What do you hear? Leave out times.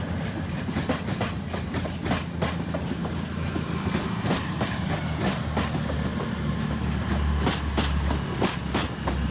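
A CrossCountry Voyager diesel multiple unit, two units coupled, running past along the platform. Its underfloor diesel engines make a steady low drone.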